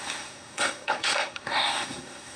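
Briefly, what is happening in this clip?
Clicks, knocks and scrapes of parts being handled on an opened LED TV.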